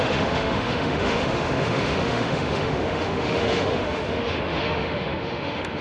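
Jet engines of a Boeing 747-400F freighter on final approach with gear down: a steady, even engine noise that eases off slightly in the second half.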